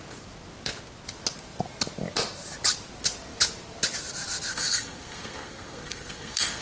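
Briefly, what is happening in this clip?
Scattered clicks, taps and rubbing as tools and objects are handled on a wooden workbench.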